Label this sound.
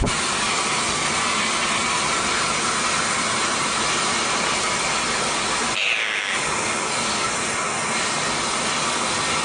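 parrot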